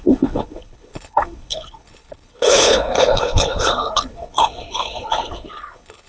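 Close-miked mouth sounds of a man eating a raw green chilli: a few sharp clicks, then a loud sudden rush of noise about two and a half seconds in, followed by chewing and mouth clicks.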